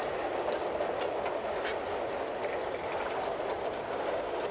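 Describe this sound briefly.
Narrow-gauge slate wagons of the Ffestiniog gravity train rolling downhill by gravity with no locomotive: a steady rumble of iron wheels on rail, flecked with light clicks and clatter.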